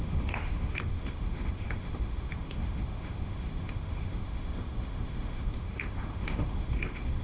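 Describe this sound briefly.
White-tailed deer chewing cracked corn and sweet feed at the feeder.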